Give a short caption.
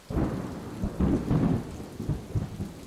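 Steady rain.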